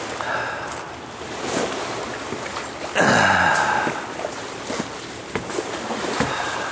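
Water splashing and sloshing as a dog wades and swims to cool off, with a louder rush of splashing about three and a half seconds in.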